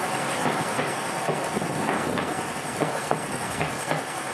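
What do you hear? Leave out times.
Steady running noise with hiss from the compressed-air supply feeding a truck tyre that won't take air, with a few light knocks as the tyre is worked with a steel bar.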